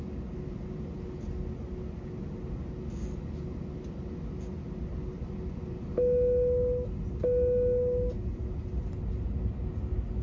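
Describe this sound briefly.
Cabin noise inside a British Airways Airbus A320: a steady low rumble with a constant hum.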